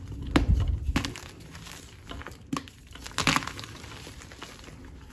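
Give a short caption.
Blocks of reformed gym chalk crushed and crumbled by hand: a continuous run of irregular crunches and powdery crumbling, with several sharp, louder cracks as pieces break.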